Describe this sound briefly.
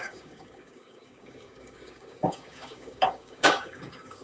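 Wooden spoon knocking and scraping against a stainless steel pan while folding a vegetable-and-fish sauté, about half a dozen scattered taps.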